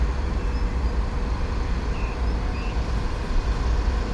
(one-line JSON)
{"title": "Station Praha - Bubny Zátory - Early Evening at the desolated station", "date": "2013-06-28 17:47:00", "description": "Station Praha - Bubny Zátory is the first stop on the Buštěhradská route from Masaryk Station. The tracks lead further to Stromovka park and Kladno and the junction to Holešovice port. the station offers a beautiful view towards the opposite Zizkov hill. The operation of the depot, workshops and shed had to lighten the depot at the Masaryk Station. Capacity of the station was up to 140 cars. In 2000 the operation of the Station was terminated and it will serve as a location for developers projects.", "latitude": "50.10", "longitude": "14.44", "altitude": "193", "timezone": "Europe/Prague"}